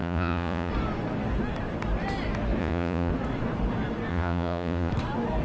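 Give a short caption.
Field ambience: scattered short shouts and calls from distant voices over a steady low hum.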